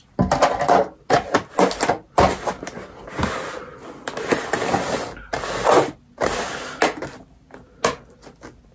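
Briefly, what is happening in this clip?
Leftover sushi being packed up: a plastic takeout container and its wrapping are handled in a string of sharp clicks, knocks, scrapes and crinkling.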